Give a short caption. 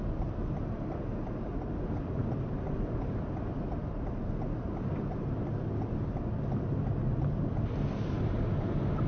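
Steady, loud low rumble of heavy vehicle engine and road noise behind a snowplow truck clearing a snowy highway.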